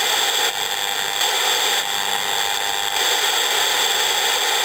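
A 27 MHz radio receiver's speaker giving a loud, steady rushing hiss with steady whistle-like tones in it. This is the interference from a toy walkie-talkie's superregenerative receiver being switched on and off 20 m away. The texture shifts briefly about a second in and again about three seconds in.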